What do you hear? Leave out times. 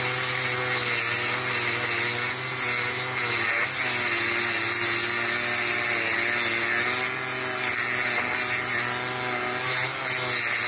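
Black & Decker Wizard rotary tool running steadily with a small wire wheel, scrubbing stripped paint residue off the diecast metal base of a toy car. The motor whine wavers slightly in pitch as the wheel is pressed to the metal, over a continuous scratchy hiss, with a few brief louder scrapes.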